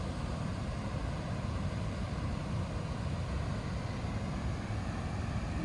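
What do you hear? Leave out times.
Wapta Falls, a wide, heavy waterfall on the Kicking Horse River, pouring: a loud, steady rush of water with no break.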